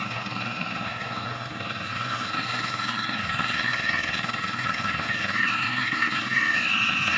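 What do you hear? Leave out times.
Hand tractor's single-cylinder diesel engine running steadily under load, with a steady high whine over the engine's beat.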